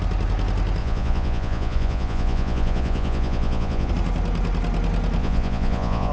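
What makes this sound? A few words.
tractor engine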